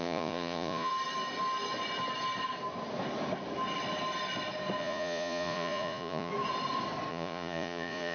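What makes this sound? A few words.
electric tram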